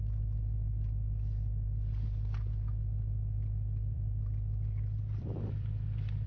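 BMW E92 M3's V8 engine idling with a steady low hum, with small clicks and handling noises and a short thump about five and a half seconds in.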